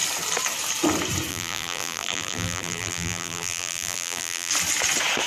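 Hot oil sizzling steadily around onion fritter batter deep-frying in a wok, with scattered sharp pops and crackles; the sizzle grows fuller about three seconds in.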